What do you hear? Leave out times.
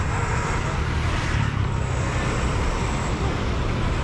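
Busy city street traffic: a steady stream of motor vehicles running past.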